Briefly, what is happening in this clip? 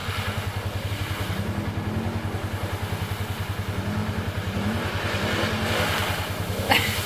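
ATV engines running through mud puddles, with a steady low drone and the engines revving up and down.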